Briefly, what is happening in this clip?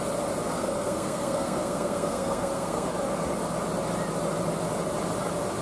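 Steam locomotive C11 325 and the coupled diesel locomotive running at the platform: a steady mechanical hum with a constant tone and hiss.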